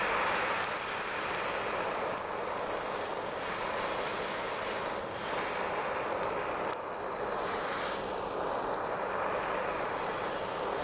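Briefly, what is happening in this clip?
Handheld gas torch flame hissing steadily as it is held against the armoured skin of a large sucker fish, swelling and easing a little as the flame is moved.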